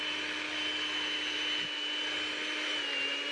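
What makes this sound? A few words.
hand mixer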